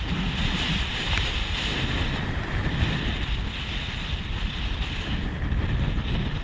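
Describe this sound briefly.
Car engine pulling away from a stop.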